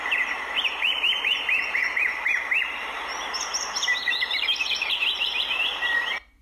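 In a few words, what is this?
cheetah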